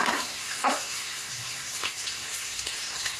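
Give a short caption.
Pork belly frying in a pan, a loud steady sizzle.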